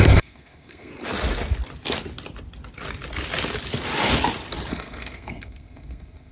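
Newborn kitten hissing: a few faint, breathy hisses over about four seconds, the loudest about four seconds in, a defensive hiss. A loud rush of noise cuts off abruptly half a second in.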